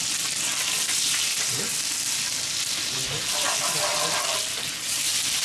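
Butter sizzling steadily as it melts into hot sugar caramel in a cast-iron skillet, stirred with a wooden spoon.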